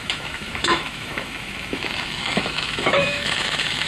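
A fork clicking against a bowl as eggs are beaten, over the sizzle of butter heating in a frying pan. The sizzle grows louder near the end.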